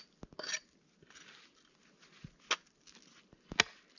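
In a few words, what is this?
hatchet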